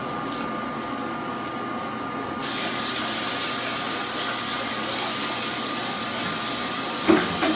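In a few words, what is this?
hiss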